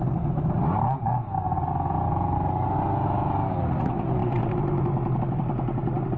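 Motor scooter engine revving as the scooter moves off. Its higher tone holds and wavers, then drops about four seconds in, over the steady drone of other motorcycle engines running.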